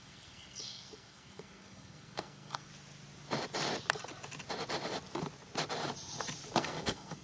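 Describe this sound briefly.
Outdoor ambience with a steady low hum and a few short, high chirps like birds.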